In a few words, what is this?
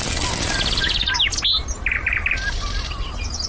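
birds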